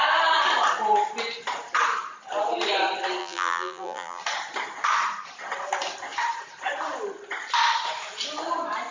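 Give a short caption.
Table tennis balls clicking off paddles and table tops in quick, uneven runs of rallies at several tables at once.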